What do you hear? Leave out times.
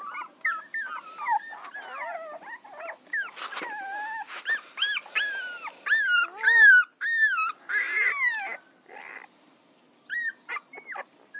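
Young puppies whining and crying.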